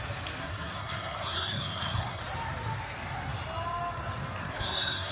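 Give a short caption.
Large sports-hall ambience during indoor volleyball play: background spectator chatter, short high sneaker squeaks on the hardwood court, and ball thuds.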